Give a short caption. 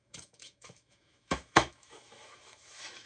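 A utility knife slicing open a cardboard mailer.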